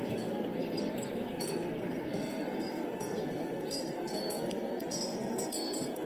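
Wind blowing steadily in a windstorm, with high metallic tinkling that rings out again and again.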